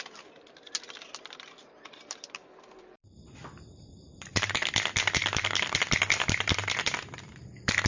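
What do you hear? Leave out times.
Light metal clicks and rattles of hand work on a bike frame.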